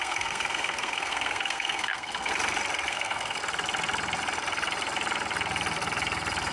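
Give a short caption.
Small diesel engine on a homemade buggy running just after starting, with a steady diesel clatter.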